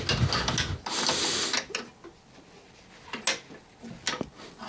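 A wrench working on a snowmobile footpeg mount to reset the peg's angle: a quick run of metal clicks and knocks in the first two seconds, then a few sharp single clicks.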